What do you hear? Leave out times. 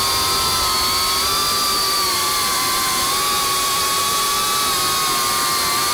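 FPV quadcopter's electric motors and propellers whining at high throttle, close to the onboard camera, over a steady rushing noise.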